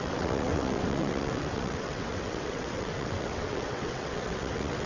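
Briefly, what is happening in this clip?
Thunderstorm ambience for sleep.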